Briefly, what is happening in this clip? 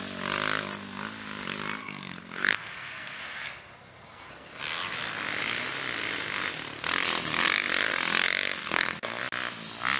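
Motocross bike engines revving hard as the bikes race on a dirt track. The pitch keeps rising and falling as riders open and close the throttle through corners, and at times more than one bike can be heard.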